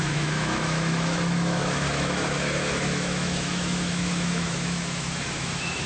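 A motor vehicle's engine running with a steady low hum, loudest about one and a half seconds in.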